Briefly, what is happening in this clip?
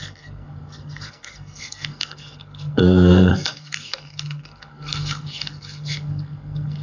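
Plastic housing of a Nokia 6150 mobile phone giving faint scratchy creaks and clicks as it is handled and turned in the hand: the loose play that the owner says it has somewhere.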